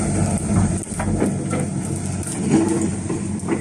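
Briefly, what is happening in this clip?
Hitachi ZAXIS 120 excavator's four-cylinder diesel engine running steadily.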